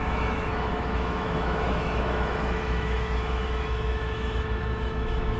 Viggiù VA, Italia - traffic jam
viggiu beautiful city